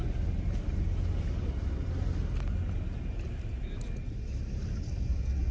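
A motor engine runs with a steady low rumble.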